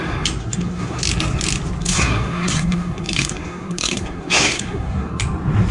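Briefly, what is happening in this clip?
Torque wrench ratcheting in short runs of clicks as rocker cover bolts are snugged down to a first pass of about 25 inch-pounds.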